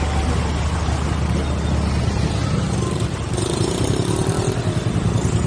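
Small motorcycle and scooter engines running close by: a steady low drone with a quick throbbing pulse that grows stronger near the end, over the general din of traffic.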